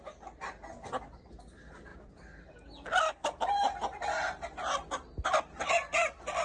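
Chickens clucking, with a rooster crowing; the calls grow loud and busy about two and a half seconds in.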